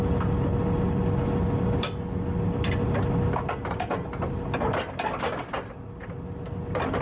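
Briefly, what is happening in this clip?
Tractor engine running steadily, with scattered metallic clinks and knocks of a steel hitch pin and safety chain as an anhydrous tank's tongue is pinned to the toolbar hitch.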